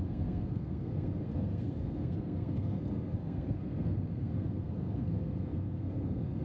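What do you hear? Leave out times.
Cabin noise inside an Airbus A320 in the climb: a steady rumble of engines and airflow heard from a window seat over the wing, with a faint steady hum.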